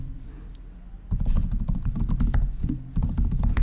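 Typing on a computer keyboard: a run of quick key clicks that thins out for about a second shortly after the start, then picks up again in a dense burst before stopping near the end.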